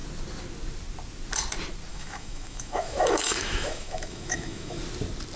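Small metal clicks and scrapes as a homemade bent-metal assembly tool works against the steel parts of a Craftsman 44807 ratchet head while the pawl is being fitted. There are a few sharp clicks, one a little under one and a half seconds in and one at the end, and a brief scrape about halfway through.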